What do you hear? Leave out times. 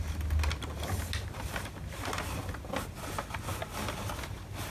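Crumpled packing paper inside a cardboard box crinkling and rustling faintly as a cat moves about in it.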